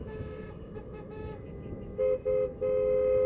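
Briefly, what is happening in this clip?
Steady rumble of wind and road noise from a moving car.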